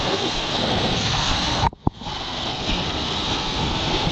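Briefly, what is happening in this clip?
Wind buffeting and the rush and splash of seawater and whitewater on a surfboard-mounted action camera's microphone.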